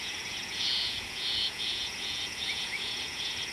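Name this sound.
insect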